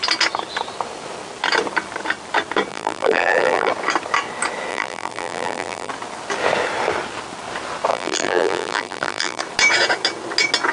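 Metallic clicking and clinking in several quick runs as exhaust nuts are started on the cylinder-head studs with a small socket and the steel header pipes of a four-into-one exhaust knock as they are shifted into place on a Honda CBR1000F.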